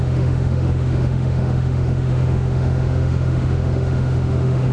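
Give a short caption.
Light sport aircraft's piston engine and propeller droning steadily, heard inside the cockpit in cruise flight.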